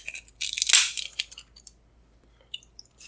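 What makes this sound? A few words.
crab shell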